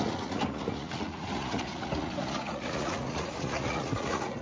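Small Honda 4WD kei mini truck's engine running at low speed as it crawls over wooden log steps, with scattered knocks from the truck on the logs.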